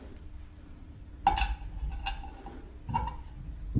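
Metal tongs clinking lightly against a small enamel pot on a gas burner where a silver coin is being heated: three faint clinks, the first and loudest about one and a half seconds in with a brief ring after it.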